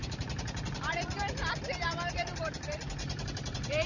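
A motorboat's engine running steadily under way, a low drone with a fast, even pulse, with people's voices over it for a second or so.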